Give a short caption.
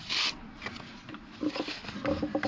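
Blue polyethylene water pipe and plastic compression fittings being handled and pushed together: irregular clicks, taps and scraping of plastic on plastic.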